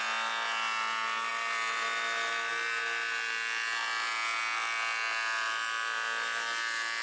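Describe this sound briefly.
Benchtop thickness planer cutting a wide board: the brushed motor's whine wavers in pitch under load.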